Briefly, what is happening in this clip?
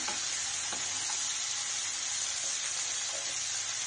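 Chopped onion and tomatoes with whole spices sizzling as they fry in a pan, with a few light knocks from stirring.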